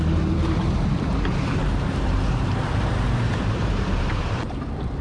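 Four Yamaha 300 four-stroke outboards running in gear at the stern, a steady low drone with the wash of the churning wake over it. The water noise drops away about four seconds in.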